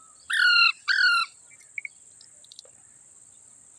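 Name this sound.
parakeet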